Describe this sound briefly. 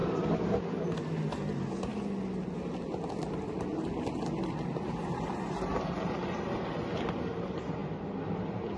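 Sports racing cars passing one after another on the front straight. The engine notes overlap into a continuous loud sound, and each one falls in pitch as the car goes by.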